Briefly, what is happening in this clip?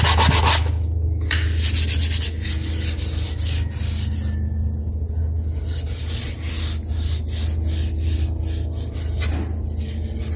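Hand sanding an aluminum car seat molding: sandpaper on a small wooden block rubbed rapidly back and forth over the metal.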